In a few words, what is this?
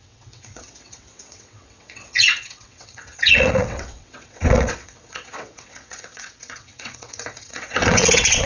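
budgerigar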